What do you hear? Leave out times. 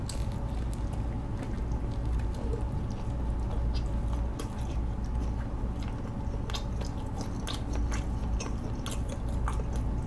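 A person chewing quietly with soft, scattered mouth clicks, eating chewy bubble-tea tapioca pearls, over a steady low hum.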